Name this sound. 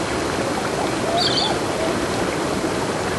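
stream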